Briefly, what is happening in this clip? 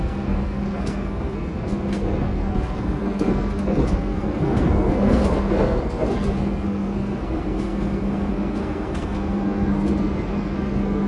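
Passenger train running, heard from inside the carriage.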